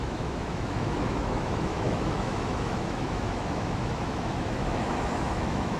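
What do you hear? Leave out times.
Hydraulic demolition excavator working its crusher into the stainless-steel body of a double-deck E217 series Green car: a steady, noisy rumble of engine, hydraulics and tearing metal that swells louder several times.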